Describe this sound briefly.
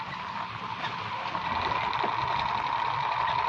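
Battery-powered plastic toy helicopter running, its small electric motor and gears whirring steadily with a constant high hum as the rotor spins.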